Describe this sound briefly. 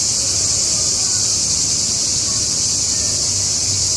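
Cicadas singing in a steady, high-pitched chorus, with a faint low hum underneath.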